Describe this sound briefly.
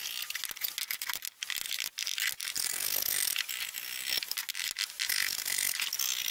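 Pencil scratching on a wooden board as lines are drawn across its face: faint, irregular scratches and small clicks.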